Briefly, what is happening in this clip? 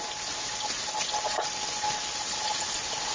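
Fish pieces frying in hot oil in a nonstick pan: a steady sizzle that starts suddenly as the fish goes in.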